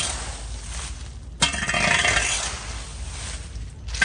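Rake dragged through dry leaves on concrete pavement: rustling, scraping strokes about every two seconds, each starting with a sharp scrape and dying away.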